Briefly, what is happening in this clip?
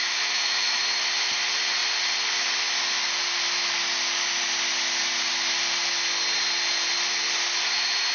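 Work Sharp Ken Onion Edition belt sharpener running steadily, with a chisel's steel being ground against its abrasive belt: a continuous hiss over a steady motor hum, its tone shifting slightly a couple of times.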